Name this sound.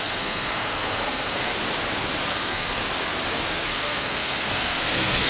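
thunderstorm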